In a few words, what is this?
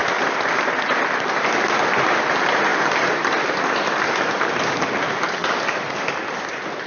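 audience applause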